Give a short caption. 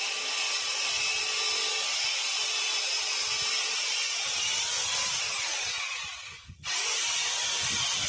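Black & Decker PS7525 electric pole saw cutting through a thick, dense bird cherry trunk: four long runs of motor whine and chain noise, the pitch sagging under load and rising again just before each release, with three short pauses between runs.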